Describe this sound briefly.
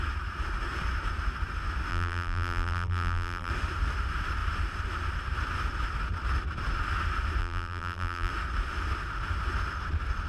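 Steady wind rush over the camera microphone with the low drone of a motorcycle running at road speed, unchanging throughout.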